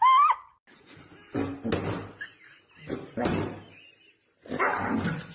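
A Siberian husky making rough, drawn-out vocal grumbles at another husky, three of them about a second apart, after a short high-pitched cry at the start.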